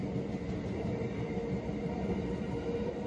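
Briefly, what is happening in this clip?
Bombardier R179 subway car with MITRAC AC traction propulsion running along the line: a loud, steady rumble of wheels on the rails, with faint steady tones from the propulsion system above it.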